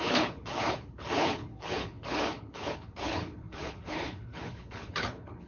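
Hand file rasping back and forth on the sheet-metal headlight bucket, about two even strokes a second, opening up clearance for the turn-signal light.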